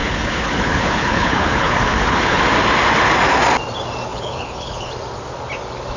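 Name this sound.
whoosh effect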